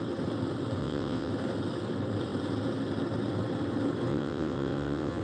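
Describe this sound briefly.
Steady mechanical drone.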